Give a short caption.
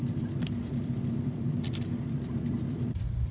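A paintbrush works a watercolour painting, giving a few light ticks and scrapes on the paper and in the plastic paint palette over a steady low hum.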